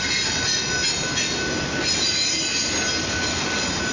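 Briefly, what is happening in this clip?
Double-stack intermodal well cars rolling past at speed: a continuous loud rumble of wheels on rail, with the wheels squealing in several steady high tones above it.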